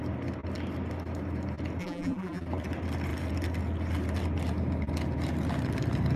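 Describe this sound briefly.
Bubble wrap and tissue paper crinkling and rustling in irregular crackles as a hand rummages in a cardboard box, over a steady low background hum.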